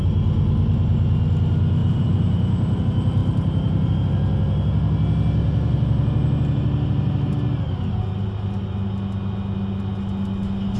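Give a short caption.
VDL Citea LLE 120 city bus engine with a Voith automatic gearbox, pulling away under power.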